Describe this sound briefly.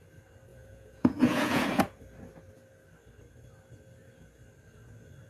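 Metal food cans being set down and slid into place on a pantry shelf.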